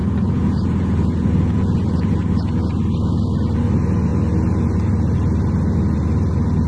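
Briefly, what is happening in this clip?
Light aircraft's piston engine and propeller droning steadily in flight.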